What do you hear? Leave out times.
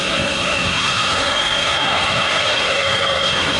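Radio-controlled scale Robinson R22 model helicopter running at flight rotor speed: a steady high whine over the drone of the motor and rotor, lifting off into a low hover.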